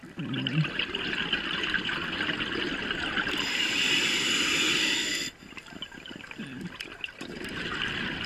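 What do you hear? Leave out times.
Scuba diver breathing through a regulator underwater: each breath is a hiss with a rush of exhaled bubbles.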